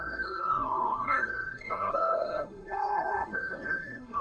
de Mayo, Centro histórico de Puebla, Puebla, Pue., Mexique - Puebla - Mexique
Puebla - Mexique
Ambiance sonore à l'entrée de la rue 5 de Mayo